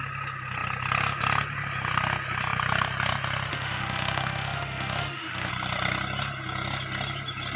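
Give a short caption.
Mahindra tractor's diesel engine running steadily under load as it pulls an implement through tall grass, with clatter over the drone.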